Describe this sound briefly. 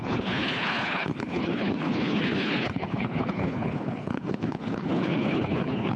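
Daytime fireworks display firing continuously.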